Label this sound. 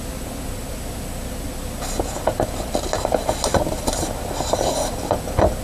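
paper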